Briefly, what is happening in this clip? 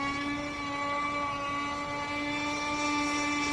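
Radio-controlled racing boat running at speed, its motor a steady, even drone with only slight wavering in pitch.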